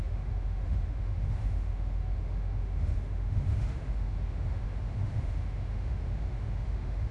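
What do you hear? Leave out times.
Steady low rumble of a bus's engine and tyres on the road, heard from inside the moving double-decker bus.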